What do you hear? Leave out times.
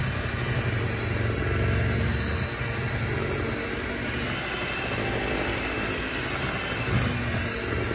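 Electric hand mixer running, its twin beaters churning muffin batter in a plastic bowl.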